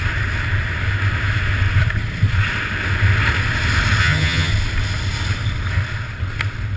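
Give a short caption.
Skis hissing and scraping over packed, tracked snow on a downhill run, swelling and fading with each turn, over a steady low rumble of wind on a GoPro.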